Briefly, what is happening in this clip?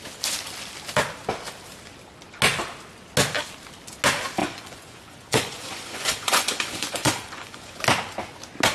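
Repeated chopping with a blade.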